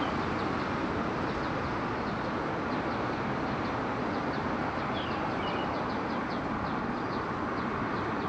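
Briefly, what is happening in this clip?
Outdoor ambience: a steady background hubbub with small birds chirping now and then.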